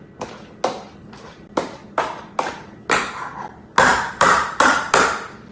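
Pampered Chef grid masher working cooked Hubbard squash into a puree in a metal bowl: a string of about ten sharp taps, roughly two a second, as the masher strikes through the squash to the bowl, the last four the loudest.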